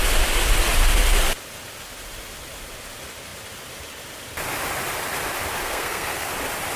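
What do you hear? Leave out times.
Steady rush of water from a mountain stream or waterfall.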